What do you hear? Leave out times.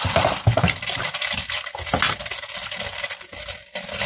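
Water poured from a plastic bottle over loose steel pedal ball bearings in a rag in a plastic tub, splashing and hissing in stretches, with many small clicks and clinks.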